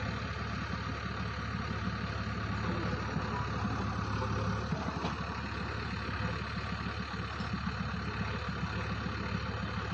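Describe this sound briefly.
Heavy machinery's engine running steadily.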